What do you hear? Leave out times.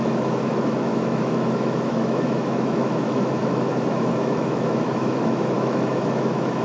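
Beechcraft King Air B200 in flight: its twin PT6A turboprop engines and propellers drone steadily, with a few steady hum tones over an even rush of air noise. There is no change in power.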